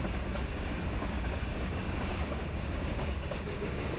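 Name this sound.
freight train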